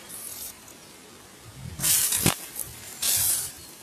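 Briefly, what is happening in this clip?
Air-pressurised plastic bottle rocket launched by hand: a loud rush of escaping compressed air ending in a sharp pop as it lets go.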